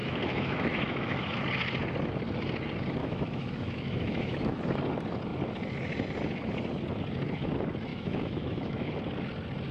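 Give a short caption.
Diesel locomotive hauling tank cars.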